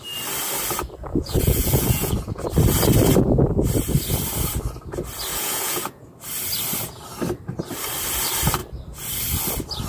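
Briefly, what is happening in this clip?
A new brake master cylinder being bled by repeated pumping.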